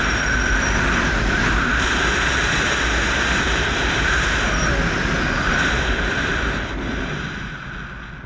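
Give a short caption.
Wind rushing over the camera microphone in flight under a tandem paraglider, swelling and easing as airspeed changes.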